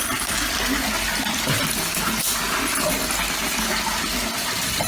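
Water running steadily, with two brief clicks about half a second and two and a half seconds in.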